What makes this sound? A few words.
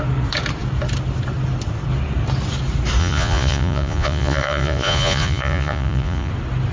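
hand tool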